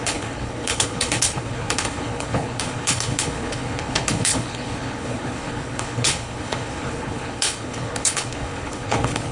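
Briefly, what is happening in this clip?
Chile peppers, poblanos, crackling and popping as their skins blister and char directly over open gas-burner flames.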